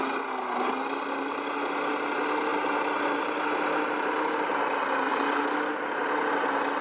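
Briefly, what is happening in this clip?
Simulated diesel engine sound from the onboard sound module of a radio-controlled Liebherr LRT 1100-2.1 crane model: idling steadily.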